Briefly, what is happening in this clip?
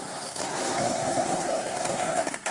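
Skateboard wheels rolling on concrete.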